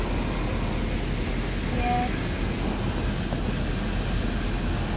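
Steady rushing noise of an automatic car wash's machinery, heard muffled from inside the car, with a brief short tone about two seconds in.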